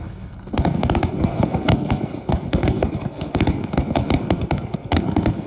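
Fireworks barrage: one loud bang, then from about a second in a rapid run of sharp reports, several a second, as multiple shells launch from ground tubes and burst overhead.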